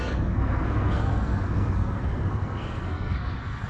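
Steady low rumble of wind on the microphone, easing off slowly, with a few faint short high sounds about a quarter second, one second and three seconds in.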